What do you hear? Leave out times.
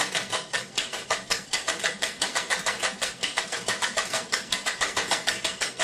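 Homemade single-valve engine running under its own power, with a continuous rapid, noisy clatter from its ratchet cam drive. It runs unevenly, which the builder puts down to the ratchet drive causing jitter in the valve timing.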